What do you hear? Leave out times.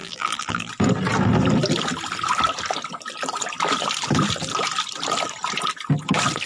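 Water splashing and sloshing in a boat's flooded fish hold as hands work through it, with live snakehead fish thrashing in the shallow water. The splashing goes on almost without a break, a busy run of small irregular splashes.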